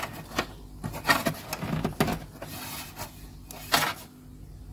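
Hard plastic clicking and scraping as a vented plastic side cover, its screws already out, is worked loose from a portable power station's plastic casing. There are irregular sharp clicks, a cluster between about one and two and a half seconds in and one more at about four seconds.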